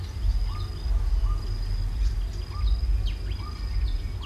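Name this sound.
insects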